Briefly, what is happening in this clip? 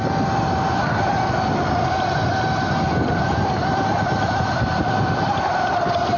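Sur-Ron electric dirt bike under way.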